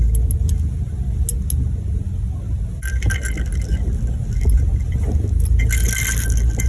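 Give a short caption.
Light metallic jingling, like small tags or keys, in four short bouts, over the steady low rumble of a car's cabin while driving.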